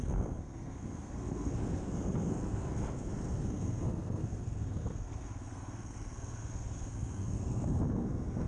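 Motorcycle engine running while the bike is ridden along a dirt trail, heard from the rider's helmet; it gets louder again a little before the end.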